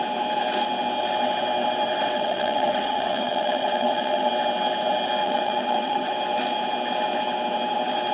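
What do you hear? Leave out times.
Harbor Freight mini lathe running steadily with a whine from its motor and gears while it turns a Briggs & Stratton camshaft, with a few light ticks scattered through.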